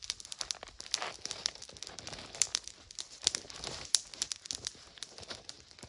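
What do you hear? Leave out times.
A small wood campfire crackling with irregular sharp snaps, mixed with rustling and crunching as a foam sit pad is laid on the snow and someone sits down on it.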